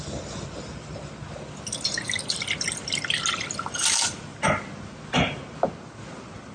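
Sauce poured from a glass measuring jug into a saucepan: a patter of small splashes and drips, ending in four sharp ticks spaced about half a second apart as the pour finishes.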